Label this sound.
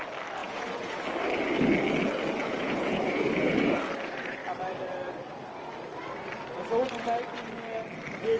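crowd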